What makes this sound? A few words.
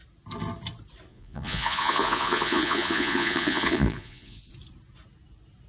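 sink water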